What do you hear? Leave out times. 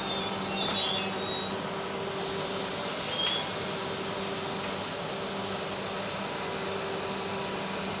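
Steady engine hum of a demolition excavator working, with faint squeaks and clinks.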